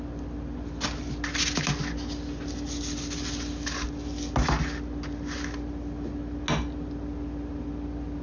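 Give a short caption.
Breadcrumbs being pressed and rubbed by hand onto egg-dipped perch fillets on a paper plate.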